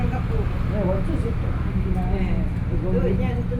Fuji Rd., Hualien City - In front of the convenience store
In front of the convenience store, Traffic Sound, Chat, Fighter flying through
Binaural recordings
Fu'an Road, Hualien County, Taiwan, 27 August 2014, 20:06